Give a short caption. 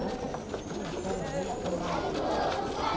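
A group of schoolchildren's voices calling and chanting together while they play a ring game, with several voices overlapping throughout.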